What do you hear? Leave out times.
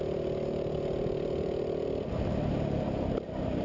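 Rental go-kart's small engine running continuously under throttle, close to the microphone, its pitch rising and falling as the kart speeds up and slows.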